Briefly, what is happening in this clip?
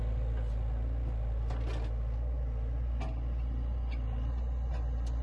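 Sany excavator's diesel engine running at a steady low drone while it works, with a few short knocks from the machine.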